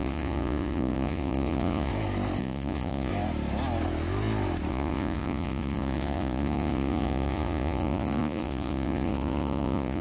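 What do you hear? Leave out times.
2008 Kawasaki KX250F's four-stroke single-cylinder engine on the move, revving up and easing off over and over.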